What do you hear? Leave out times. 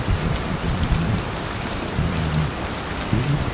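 Steady rain falling.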